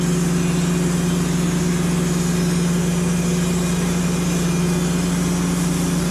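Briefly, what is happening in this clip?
Wood-Mizer LT35 portable band sawmill running, its engine holding a steady, even hum.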